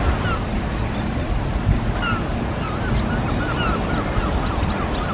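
Wind buffeting the microphone as a steady low rumble. From about two seconds in, a bird gives a quick series of short calls, about three a second, with a few single calls before it.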